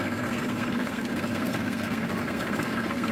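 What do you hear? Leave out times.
Mustard oil expeller machine running steadily: an even mechanical hum with a constant low tone and a steady higher whine.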